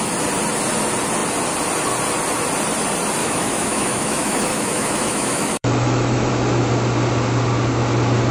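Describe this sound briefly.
Jet aircraft engine noise.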